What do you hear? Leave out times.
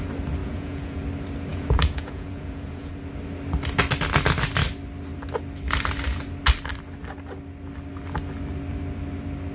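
A tarot deck being shuffled by hand, in several short rustling bursts with pauses between, over a steady low mechanical hum.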